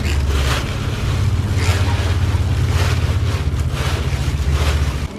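Dry cut rice paper strips rustling and crinkling as a plastic-gloved hand tosses them around a stainless steel basin, in irregular louder sweeps. A steady low hum runs underneath and stops near the end.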